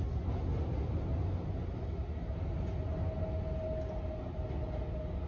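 Cabin running noise of an MTR Tung Chung line A-train electric multiple unit: a loud, steady low rumble from the wheels and track. A faint steady whine swells in the middle and then fades.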